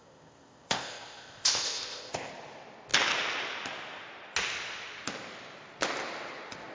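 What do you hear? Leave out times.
A series of about fifteen sharp percussive cracks, each echoing off in a reverberant room.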